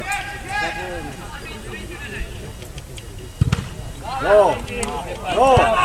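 Distant shouts of footballers calling out across the pitch, a few at the start and more near the end, with a single dull thud about three and a half seconds in.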